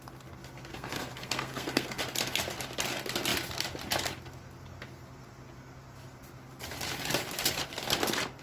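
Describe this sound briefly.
Paper packing wrap around a chrome bumper rustling and crinkling in several irregular bursts as it is handled, over a steady low hum.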